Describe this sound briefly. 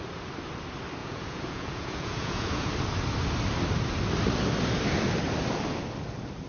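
Ocean surf.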